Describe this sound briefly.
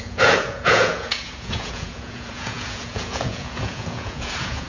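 A towel rubbing over a plastic hair dryer while it is handled.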